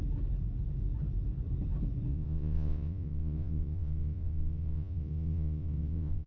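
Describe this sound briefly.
Steady low rumble of a passenger train running along the line, heard from inside a carriage, with a few faint clicks.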